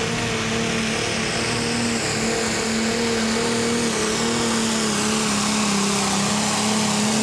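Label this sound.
tractor engine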